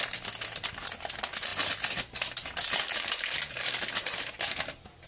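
My Little Pony foil blind-bag pouch crinkling and crackling as it is handled and torn open by hand: a dense, uneven run of small crackles.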